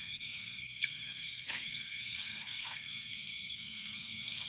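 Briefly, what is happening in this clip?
Otters giving short, very high chirps that slide down in pitch, in quick runs, over a steady chorus of night insects.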